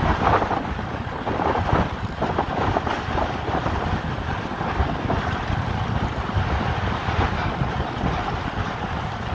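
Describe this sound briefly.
Steady rushing noise of a moving vehicle, with wind buffeting the microphone and irregular swells in level.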